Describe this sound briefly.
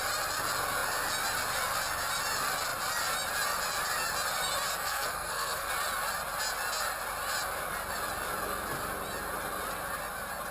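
A large flock of geese flying overhead, a dense chorus of many overlapping honks that fades gradually as the flock passes on.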